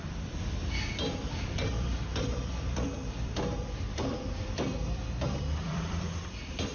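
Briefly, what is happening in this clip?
Forge-shop sounds around a red-hot steel billet: a sizzling, crackling hiss with many irregular sharp knocks and clicks over a low machinery hum that fades and returns.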